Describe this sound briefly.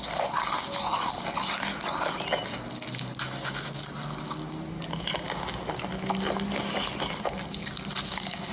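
Crisp meringue cookies being bitten and chewed, a dense run of sharp crunches and crackles, heard as an ASMR eating recording played back through a device speaker.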